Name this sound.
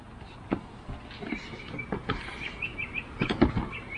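plastic box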